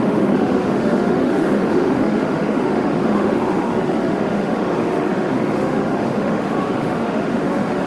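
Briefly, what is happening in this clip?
Steady, loud rumble of a train in a railway station.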